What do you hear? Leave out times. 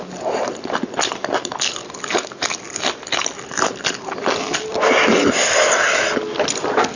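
Close-miked chewing and crunching of fried snacks and raw salad, with many sharp crunches.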